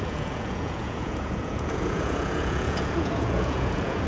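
A car's engine running close by with a low steady rumble, with street noise and faint voices around it.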